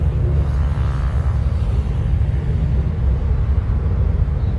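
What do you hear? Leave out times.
Outdoor ambience at a football pitch: a steady low rumble with faint, distant shouts and calls from players.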